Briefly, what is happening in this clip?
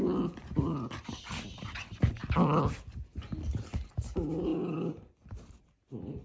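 Miniature dachshunds growling and grumbling in rough play, in several bursts, with fabric rustling in between.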